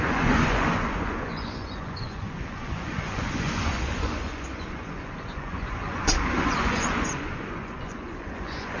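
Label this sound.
outdoor ambience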